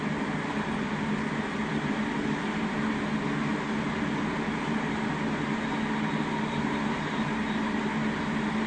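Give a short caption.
Odakyu 3000 series electric train with Mitsubishi IGBT VVVF drive, running at a steady pace, heard as a continuous rumble with a low hum and no rising or falling motor whine.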